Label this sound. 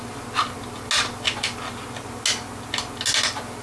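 furniture assembly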